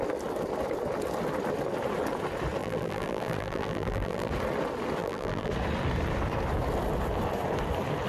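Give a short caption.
Golf buggy wheel rolling fast over a gravel path: a loud, steady rush of tyre noise.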